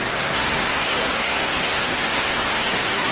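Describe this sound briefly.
Steady, even hiss of background noise, with a few faint light clicks and one small knock as PVC pipe fittings and a can of PVC cement are handled.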